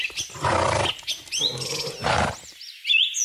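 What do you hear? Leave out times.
Small birds chirping and tweeting in quick, varied calls.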